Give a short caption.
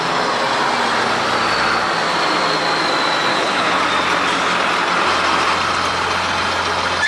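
Fendt 824 Favorit tractor's diesel engine running as it pulls a three-axle trailer, its pitch stepping up and down.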